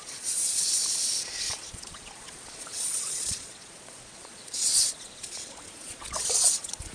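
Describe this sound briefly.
Water swishing and sloshing around the legs of a person wading in a river, in short irregular bursts.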